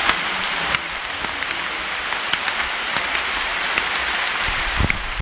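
Heavy rain pouring onto wet paving and tropical foliage: a steady, loud hiss with scattered sharp ticks of single drops. The sound cuts out briefly just before the end.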